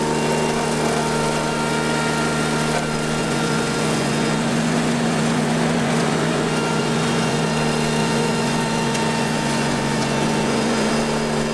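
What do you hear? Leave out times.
Ventrac articulated compact tractor's engine running at a steady speed, its front mower deck cutting into tall brush.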